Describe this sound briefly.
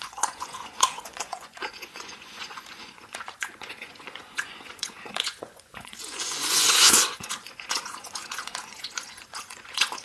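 Close-miked chewing and wet mouth smacks of sticky, glazed chicken skewer meat, with many small clicks.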